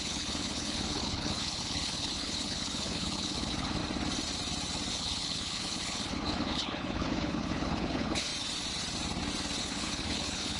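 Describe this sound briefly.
Homemade table-mounted circular saw ripping a mahogany beam lengthwise, its motor and blade running steadily under the cut.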